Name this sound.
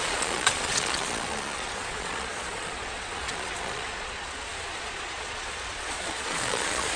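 ocean waves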